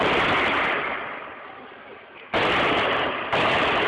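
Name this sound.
gunshot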